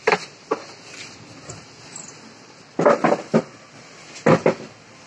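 Short, sharp knocks and bumps in small groups of two or three over a quiet background.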